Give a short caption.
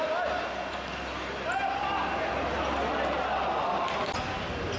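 Amateur footballers shouting and calling to each other, with the ball being kicked and bouncing on a hard court.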